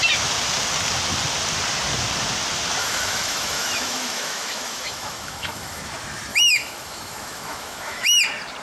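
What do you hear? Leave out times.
Eurasian oystercatchers piping.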